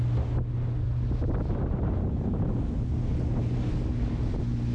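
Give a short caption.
A boat under way.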